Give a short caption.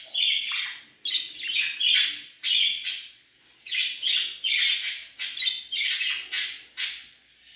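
Budgerigars calling in a cage.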